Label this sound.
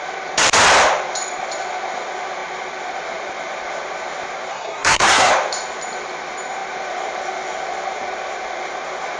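gunshot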